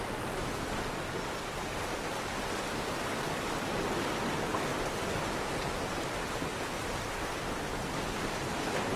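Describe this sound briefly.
Ocean waves washing and breaking in a steady rush, with slow surges that build and fall back.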